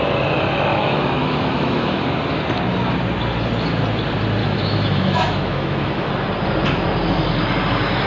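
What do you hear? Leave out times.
Street traffic: small motorcycles passing.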